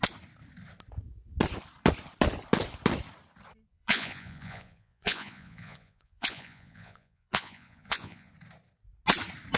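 Panzer Arms M4 12-gauge semi-automatic shotgun fired rapidly, in several quick strings of shots with short pauses between strings. The gun cycles and ejects a shell after each shot.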